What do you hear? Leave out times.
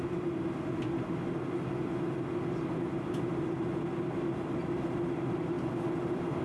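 Steady jet airliner cabin noise during the descent: engine and airflow rush with a steady low drone, growing slightly louder.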